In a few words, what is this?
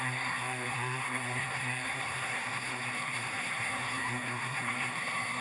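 quadcopter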